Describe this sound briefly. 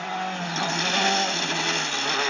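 Rally cars accelerating hard through the gears at full throttle. The engine pitch climbs and drops back at each upshift, several times over.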